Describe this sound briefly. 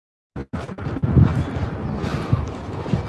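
Footsteps on a dirt path with soft low thuds, over light outdoor background noise.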